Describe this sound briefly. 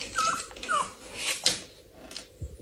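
Corgi puppy whining quietly: a string of short, high whimpers, one after another.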